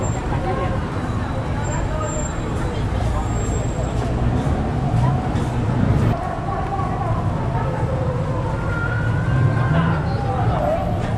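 Busy street ambience: indistinct voices of people talking over a steady traffic rumble.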